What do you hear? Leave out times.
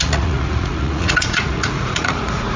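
Scattered light metallic clicks and taps of a tube wrench working the valve-cover bolts loose, at irregular intervals, over a steady low hum.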